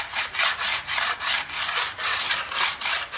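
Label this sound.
file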